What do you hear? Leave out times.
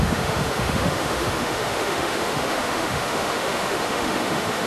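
A shallow mountain river running over rocks, a steady rushing.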